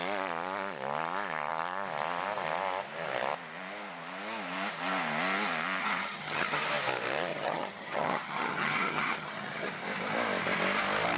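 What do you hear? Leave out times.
Honda enduro motorcycle engine revving hard and easing off again and again.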